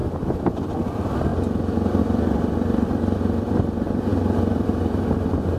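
Motorcycle engine running steadily at cruising speed, heard from the rider's position while riding a dirt road, with a few sharp clicks about half a second in and again near three and a half seconds in.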